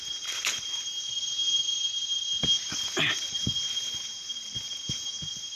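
Steady high chirring of field insects, with scattered small clicks and rustles close to the microphone and one short, sharp, louder sound about three seconds in.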